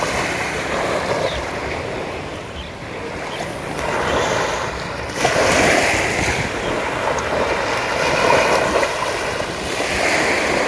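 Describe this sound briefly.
Small waves lapping and washing onto a sandy beach.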